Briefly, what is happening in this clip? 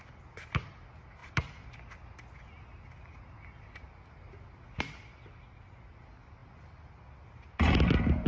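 A Spalding basketball dribbled on an outdoor asphalt court.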